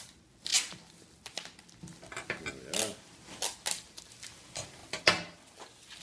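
Packing tape being pulled off the roll in a string of short rips, with rustling of plastic wrap, as bottles are bundled for packing.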